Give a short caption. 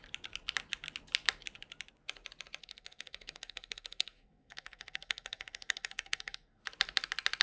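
Steady typing on a Keychron Q1 aluminium mechanical keyboard in stock form, with lubed Cherry MX Black Hyperglide linear switches, stock foam and WOB PBT Cherry-profile keycaps. The typing comes in runs of clacks with short pauses between them, and a metallic case ping rings under the keystrokes.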